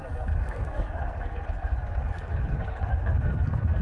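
IMT 539 tractor's three-cylinder diesel engine running while pulling a plough through the soil, heard from some way off as a steady low rumble.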